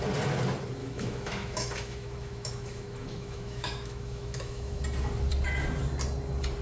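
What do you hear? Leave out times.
Metal spoon and chopsticks clinking and scraping against a stainless steel bowl and side dishes while barley rice with vegetables is mixed and eaten, in scattered sharp clinks.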